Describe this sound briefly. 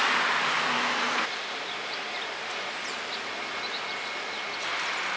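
City street ambience: a steady wash of traffic noise with a low hum.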